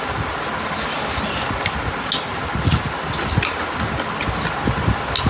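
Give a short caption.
Eating sounds: fingers kneading rice on metal plates and mouths chewing, with scattered small clicks and soft squishes.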